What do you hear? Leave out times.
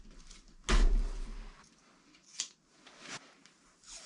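Rubbing and rustling of stretchy handlebar tape being handled and wrapped on a bike, with scattered small clicks. Later come sharper clicks and knocks.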